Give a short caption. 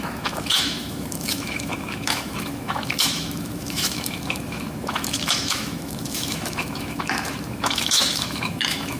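A person eating a plate of spicy stir-fried instant noodles fast.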